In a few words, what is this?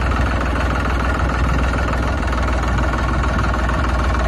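tractor engine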